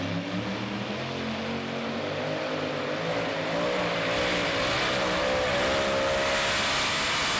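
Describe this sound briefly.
Multi-engine modified pulling tractor at full throttle on a pull.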